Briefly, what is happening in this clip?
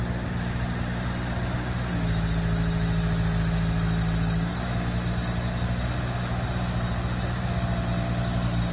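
Bobcat 763 skid steer's diesel engine running steadily.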